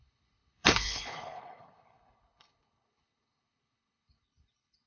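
A single .45 ACP revolver shot about a second in, its report echoing across open ground and dying away over about a second. A faint short tick follows about a second and a half later.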